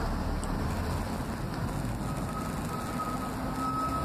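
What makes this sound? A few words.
background noise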